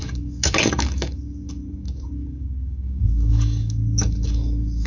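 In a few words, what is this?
plastic toy parts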